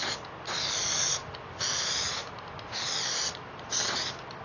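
Aerosol spray adhesive hissing from a can in a run of short sprays. There are about six bursts at roughly one a second, each under a second long, with brief pauses between them.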